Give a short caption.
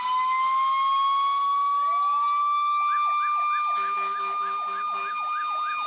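Fire truck sirens.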